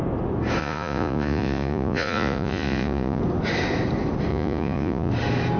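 A man breathing heavily in gasps, four breaths about a second and a half apart, the second the loudest, over a low steady hum.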